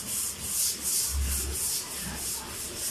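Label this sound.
floor brush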